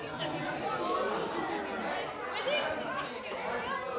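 Group chatter: several voices, some high-pitched, talking over one another with no clear words.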